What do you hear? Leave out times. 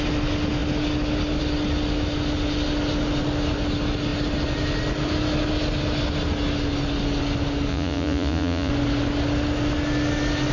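Suzuki Bandit 1200's inline-four engine running at a steady cruising pace, heard from on board the bike. Its note holds nearly constant, with wind rush and road noise underneath.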